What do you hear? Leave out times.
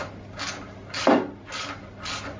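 Tap cutting a thread by hand into the mill drill's cast-iron head.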